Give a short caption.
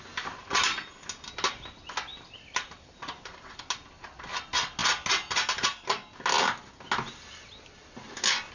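Irregular metal clicks and clinks of nuts and bolts being fitted by hand on the corrugated metal panels of a raised garden bed.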